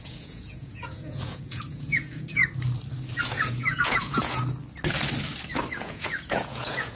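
Chickens clucking and calling in short repeated notes, with frequent sharp clicks and taps, the loudest about four seconds in, over a low steady hum.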